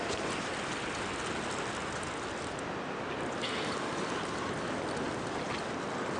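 Ocean swell washing across a rock platform with waves breaking: a steady rush of water, with a few faint short splashes.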